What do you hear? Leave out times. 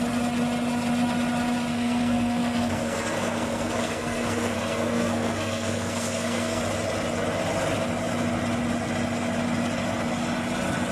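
Claas Jaguar 870 self-propelled forage harvester chopping maize, its engine and chopper running steadily under load with a steady hum. The tone shifts slightly a few times.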